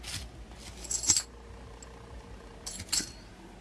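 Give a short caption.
Silver coins clinking against each other as one is lifted from a stack, a few sharp metallic clinks that ring briefly.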